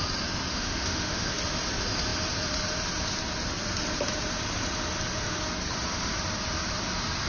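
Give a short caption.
Steady running of a small robot boat's electric-motor-driven paddle rollers churning the water.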